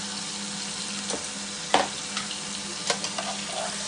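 Chopped vegetables and shrimps sizzling in a hot frying pan as they are stirred, with a few sharp clicks of the utensil against the pan, the loudest about two seconds in.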